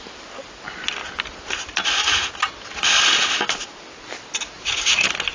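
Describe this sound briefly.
A run of sharp clicks and short scraping rustles, irregular and close to the microphone.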